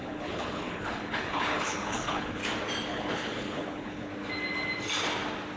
berlin, walterhöferstraße: zentralklinik emil von behring, kantine - the city, the country & me: emil von behring hospital, cafeteria
busy staff members, guests
the city, the country & me: september 6, 2012